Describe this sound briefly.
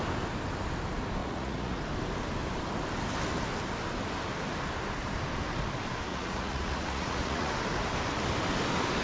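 Ocean surf breaking and washing up a sandy beach.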